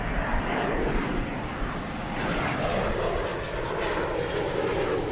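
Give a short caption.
Saab 37 Viggen jet flying past, its Volvo RM8 afterburning turbofan giving a dense jet noise.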